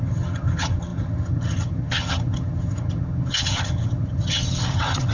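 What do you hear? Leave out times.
Pages of a paperback book being leafed through by hand: a series of short paper rustles and swishes.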